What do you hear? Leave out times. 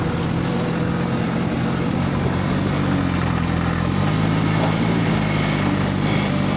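JCB backhoe loader's diesel engine running under load while the digging arm works, its engine note stepping up and down in pitch several times.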